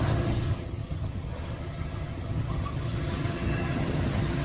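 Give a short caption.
A freight train passing close by.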